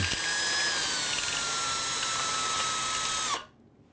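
Cordless drill spinning a larger bit through a hole in a 3D-printed plastic part, enlarging the hole so threaded rod will fit. The motor whine eases a little in pitch as it runs, then stops abruptly shortly before the end.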